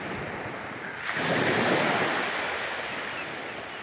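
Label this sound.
waves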